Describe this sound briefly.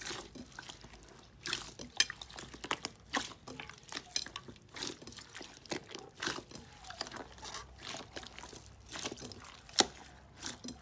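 Hands kneading and squeezing clear green slime packed with small beads, giving irregular rapid clicks, pops and wet squishing.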